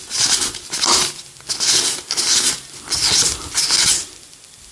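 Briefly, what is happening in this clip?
Magic: The Gathering trading cards being slid one at a time off a small stack held in the hands.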